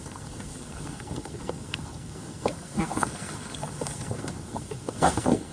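Wind and water around a kayak, with a few short splashes and knocks about two and a half seconds in and again near the end as a large lingcod is grabbed at the surface and hauled aboard.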